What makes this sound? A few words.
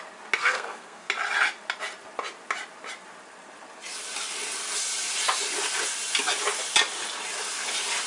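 frying masala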